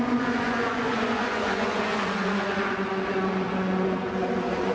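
Racing pickup trucks' engines running at speed on an oval track, a steady engine drone with several tones layered together. The main engine note steps down in pitch about one and a half seconds in.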